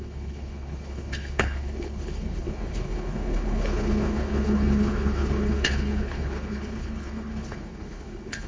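Kitchen utensils clinking against dishes several times, sharp separate clinks, over a steady low hum; a rushing noise swells in the middle and fades.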